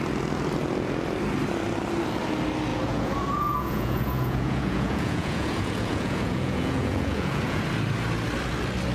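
Motor vehicle running steadily: a continuous engine drone with road and wind noise.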